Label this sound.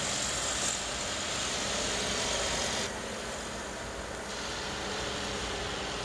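engine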